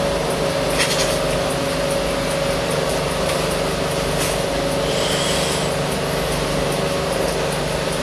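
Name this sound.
hum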